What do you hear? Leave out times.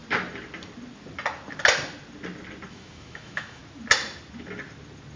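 A run of about seven sharp clicks and clacks, unevenly spaced and some in quick pairs, from hands working an AR-15 rifle and its gear at the shooting bench.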